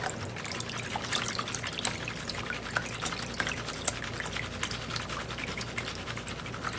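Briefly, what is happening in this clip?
Water sloshing, splashing and dripping as a plastic gold pan of black-sand concentrate is swirled and dipped in a basin of water.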